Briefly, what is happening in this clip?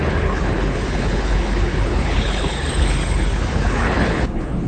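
Train rumbling loudly beside an elevated station platform.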